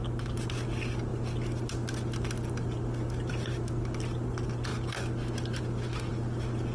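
Fingers handling chocolates in the plastic tray of a heart-shaped candy box: scattered light clicks, the sharpest about two and five seconds in, over a steady low hum.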